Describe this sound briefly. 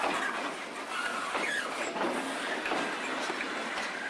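Diesel-hauled freight train passing close by.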